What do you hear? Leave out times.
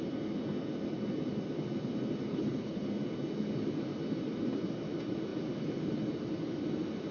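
Airliner engines and airflow heard inside the passenger cabin in flight: a steady, even low cabin noise with faint steady high tones over it.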